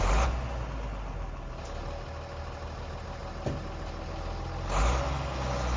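Iveco Stralis truck's diesel engine idling with a steady low rumble. Two brief rushing swells of noise come near the start and again about four and a half seconds in.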